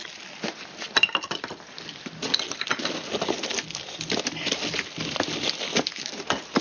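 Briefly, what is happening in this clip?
Broken concrete and stone rubble clinking and clattering as it is shifted by hand.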